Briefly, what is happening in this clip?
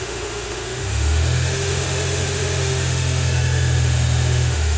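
Fuel-injected UAZ Bukhanka van engine idling with a steady low hum.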